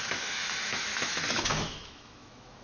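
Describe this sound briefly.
A house door being worked: a sharp latch click.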